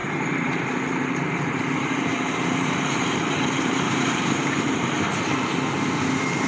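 Truck-mounted concrete boom pump's diesel engine running steadily under load as it pumps concrete, a continuous even drone with a low hum.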